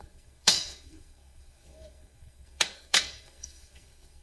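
Rubber dust caps being pushed by hand onto a VW Polo's front brake caliper guide-pin bolts: a few sharp clicks and knocks. The loudest comes about half a second in, and two more follow close together near the end.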